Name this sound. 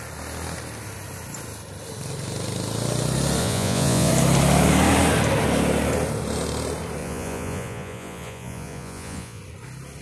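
snowmobile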